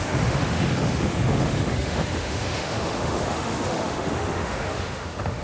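Gulf of Mexico surf washing up the beach, foamy water rushing over the sand in a steady wash of noise, with wind buffeting the microphone in a low rumble. It eases slightly near the end.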